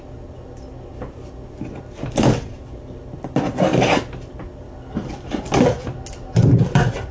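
A cardboard shipping case being handled and opened by hand: scattered scrapes, rustles and knocks of cardboard, with a heavier thump about six and a half seconds in.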